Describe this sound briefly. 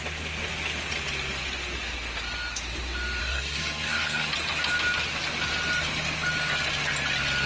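Komatsu D65EX crawler dozer's diesel engine working under load, its pitch dropping and climbing again several times, with a reversing alarm beeping steadily in two runs and scattered sharp clanks.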